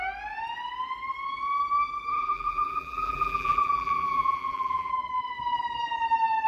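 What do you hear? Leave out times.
Ambulance siren starting up on a wail.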